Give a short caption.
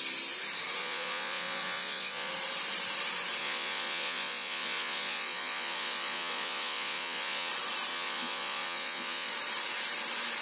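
Electric angle grinder with a cut-off disc cutting into a small steel part, a steady hissing grind as the disc bites the metal. The motor's whine sags and recovers in pitch a few times as the disc is pressed into the cut.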